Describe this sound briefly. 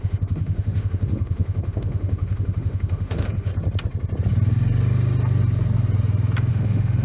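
Polaris side-by-side utility vehicle's engine running, pulsing evenly at idle.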